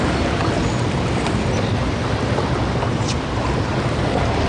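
Steady rush of turbulent dam-tailwater churning around a drifting boat, with a few faint ticks.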